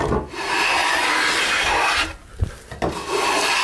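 A No. 5 bench plane cutting shavings along the edge of a board in two long strokes, with a short knock between them. The plane is taking down the high middle of a convex, bowed edge to make it straight.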